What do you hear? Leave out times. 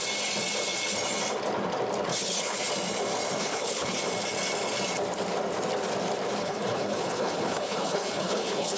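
A hand-forged iron cleaver blade is ground against an abrasive drum on a foot-treadle lathe, making a steady grinding hiss.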